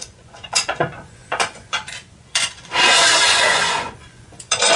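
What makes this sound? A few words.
table saw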